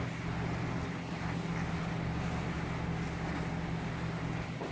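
Steady low drone of a ship's engine under way, mixed with wind on the microphone and the rush of water. A short click comes just after the start.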